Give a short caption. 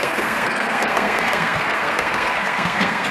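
OO gauge model multiple unit running past on the track: a steady running noise from its wheels and motor.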